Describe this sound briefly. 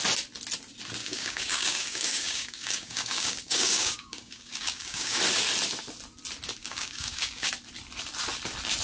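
Clear plastic packing-slip pouch being peeled off a cardboard box and scrunched up in the hand: irregular crinkling of plastic and tearing of its adhesive.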